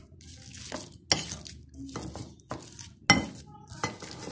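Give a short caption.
Potato masher mashing boiled potatoes in a glass bowl.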